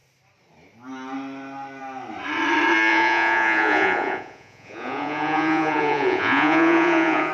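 Young beef cattle in a pen mooing: about half a second in, one long call begins, and a second long call follows right after it.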